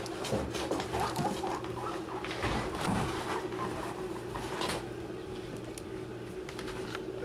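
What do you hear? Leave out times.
Guinea pigs moving about on a hardwood floor: scattered light clicks and taps of their feet, with a few louder knocks, over a faint steady hum.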